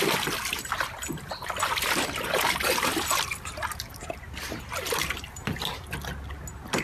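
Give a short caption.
Water splashing and sloshing in a plastic kiddie pool as a dog wades and noses at floating toys, in irregular bursts.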